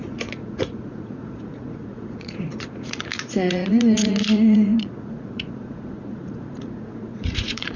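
Brown paper protective backing crackling in short bursts as it is peeled off a clear plaque, the crackles thickest near the end. A short hummed vocal sound about three and a half seconds in.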